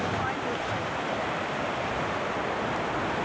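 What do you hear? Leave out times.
Ocean surf surging and foaming over shoreline rocks: a loud, steady rush of water.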